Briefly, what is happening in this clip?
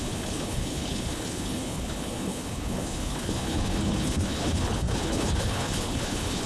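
Wind rushing and buffeting on the microphone outdoors.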